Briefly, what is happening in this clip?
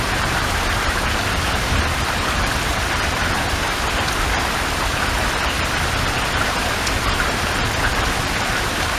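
Rain falling steadily in a thunderstorm.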